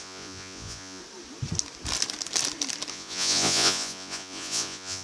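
Clear plastic bags around plastic model kit runners crinkling and crackling as they are handled, loudest in a dense stretch about two and a half to four seconds in. Pigeons coo softly in the background.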